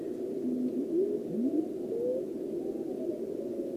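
Receiver audio from a homebrew SST 20-metre CW transceiver being tuned across a near-empty band: a narrow, crystal-filtered band hiss with faint whistling beat notes that glide upward in pitch as the dial turns, played through an external amplifier's speaker.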